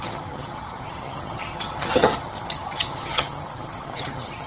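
A few faint knocks and scrapes of a rusted intake manifold being rocked loose on a Lincoln 430 MEL V8 block, the loudest about two seconds in.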